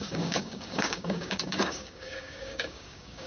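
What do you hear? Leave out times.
Irregular light clicks and knocks of a car headlight unit being handled just after it has been pulled free of its mounting.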